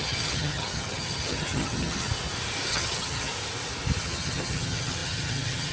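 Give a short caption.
Aberdeen & Rockfish No. 40 steam locomotive standing still and hissing steam steadily, with scattered low thumps and knocks underneath.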